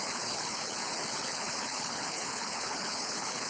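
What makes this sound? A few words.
background noise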